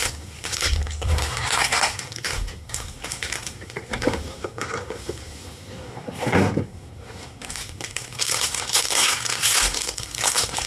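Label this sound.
pack wrapper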